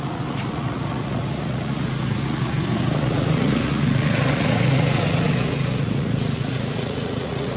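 A motor vehicle going past unseen, its engine hum and road noise swelling to a peak about halfway through, then fading.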